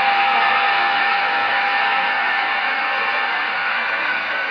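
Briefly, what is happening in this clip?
Non-directional beacon (NDB) heard through a Tecsun PL-660 receiver's speaker, picked up on an active ferrite loop antenna: a steady mid-pitched tone over loud static hiss.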